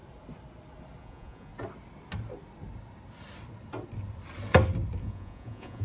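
Handling noises: a few short knocks and two brief scrapes, the loudest a sharp knock near the end.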